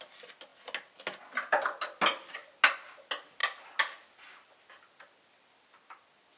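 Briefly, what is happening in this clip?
A spoon scraping and tapping against a plastic food processor bowl and plastic ice cube trays: irregular clicks and knocks in clusters, with short pauses between.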